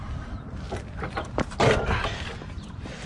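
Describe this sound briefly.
Irregular clicks and knocks.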